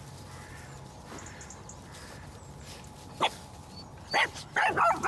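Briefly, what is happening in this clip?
A dog barks.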